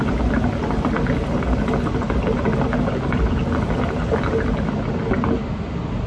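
Hookah water bubbling as smoke is drawn through the base: a steady gurgle with small pops that stops about five seconds in.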